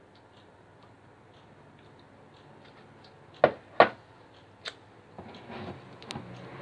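Metal serving spoon set down in a ceramic baking dish: two sharp clinks about three and a half seconds in, then rustling near the end.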